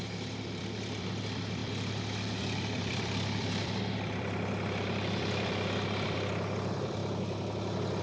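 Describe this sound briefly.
A heavy engine running steadily at constant speed: a low, even hum with a fixed pitch that does not change throughout.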